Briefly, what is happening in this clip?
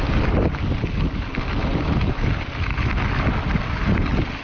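Wind buffeting the microphone of a camera on a moving mountain bike, a steady loud rushing with gusty low thumps, mixed with the tyres rolling over a dirt and gravel track.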